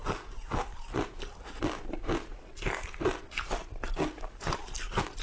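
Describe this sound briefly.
Ice coated in dry matcha powder being bitten and chewed close to a clip-on microphone: a dense, continuous run of crisp crunches and crackles.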